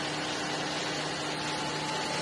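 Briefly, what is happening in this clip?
Large engine running steadily in an engine room: a loud, dense machinery din with a steady low hum over it.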